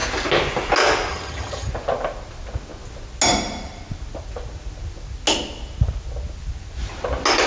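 Metal hand tools clinking and knocking: against the washbasin tap and rattling in an open toolbox. A few separate sharp metallic knocks with a short ring, the loudest about three seconds in, and a quick run of clinks near the end.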